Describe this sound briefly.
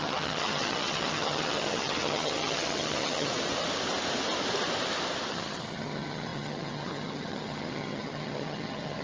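Waterfall pouring into a rocky pool: a steady, loud rush of water.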